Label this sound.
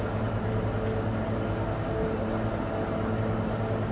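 hum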